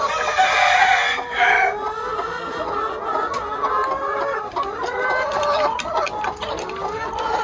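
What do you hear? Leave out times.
Several brown laying hens clucking continuously in a nest box as a hand reaches in among them, their calls overlapping.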